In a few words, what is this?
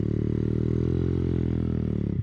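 motorcycle engine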